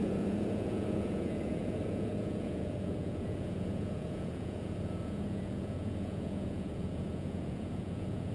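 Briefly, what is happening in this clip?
Caterpillar D4G crawler dozer's diesel engine running as the machine moves over gravel.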